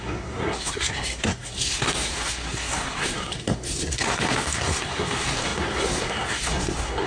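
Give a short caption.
Blocks of dyed BSN gym chalk crushed and crumbled by hand: irregular crunchy crackles and snaps over soft powdery crumbling, with several sharper cracks spread through.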